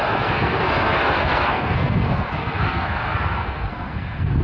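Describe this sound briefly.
Airbus A319CJ business jet's twin jet engines running as it moves along the runway.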